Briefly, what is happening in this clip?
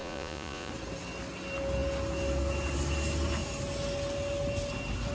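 Hydraulic pump of a car carrier trailer whining steadily as it lifts the big rear ramp door shut, its pitch creeping up before it cuts off.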